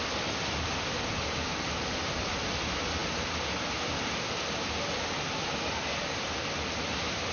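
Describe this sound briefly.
Heavy rain falling steadily on a paved street, a dense even hiss.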